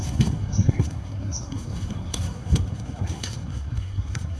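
Scattered small clicks and light rustling of hands handling things at close range, over a steady low rumble.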